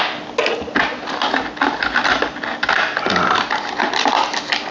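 Small plastic analog battery tester being handled: a sharp snap at the start, then a string of light plastic clicks and rattles.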